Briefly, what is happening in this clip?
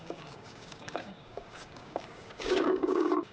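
Large kitchen knife sawing through a roasted, crusted piece of meat on a wooden cutting board.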